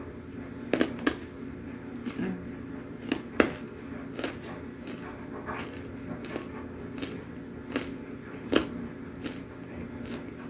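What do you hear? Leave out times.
Pieces of clay being bitten and chewed close to the microphone: scattered sharp crunches.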